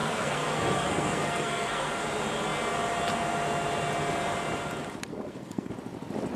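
Steady shipboard machinery hum with several held tones, heard aboard the moored Abukuma-class destroyer escort JS Sendai. About five seconds in it drops away to a fainter, rougher rustle of wind.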